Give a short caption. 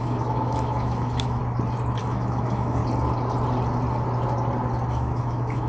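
A person chewing a mouthful of soft omelette bun with the mouth closed: small wet mouth clicks and squishes, scattered irregularly, over a steady low hum.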